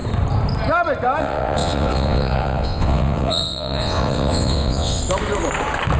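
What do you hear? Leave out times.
Basketball game sounds in a gym: the ball bouncing on the hardwood floor, short high sneaker squeaks, and players and spectators calling out, echoing in the hall.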